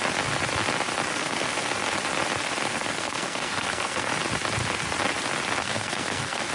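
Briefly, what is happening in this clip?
Heavy rain falling on a tent, a dense steady hiss.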